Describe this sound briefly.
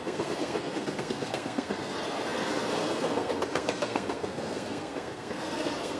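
Double-stack intermodal train's loaded well cars rolling past close by, steel wheels clattering steadily over the rail joints.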